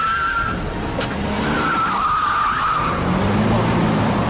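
Tyres of a Mercedes-Benz 190 saloon squealing as it corners at speed: a short squeal at the start, then a longer one, with the engine revving up near the end.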